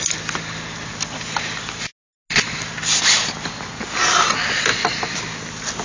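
Handling noise from a model helicopter being examined by hand: a few sharp clicks at the start, then rustling and scraping with scattered clicks. The sound drops out completely for about half a second around two seconds in.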